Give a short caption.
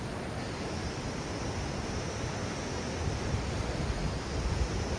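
Fast mountain stream rushing over rocks in shallow rapids: a steady wash of white water.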